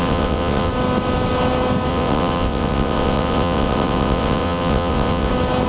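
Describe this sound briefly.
Skysurfer radio-control plane's electric motor and propeller running steadily, heard from the GoPro mounted on the plane, with wind hiss.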